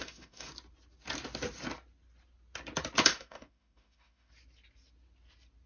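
A baby wipe pulled from its plastic pack and unfolded: three bursts of rustling and crinkling in the first four seconds, the last the loudest, then faint soft rustles.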